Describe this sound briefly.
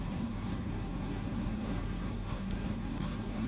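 Steady low hum of a running motor or appliance, with faint small ticks and rustles from hands crimping pastry dough on a plastic sheet.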